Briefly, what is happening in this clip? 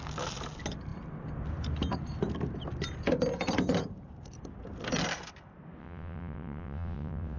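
Binder chains and other metal gear on a flatbed trailer deck jangle and clatter in irregular bursts while the driver handles them. A truck engine idles steadily underneath.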